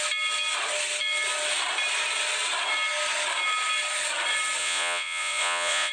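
Steam locomotive letting off steam in a loud, steady hiss, with a steam whistle sounding in several short notes that come and go over it.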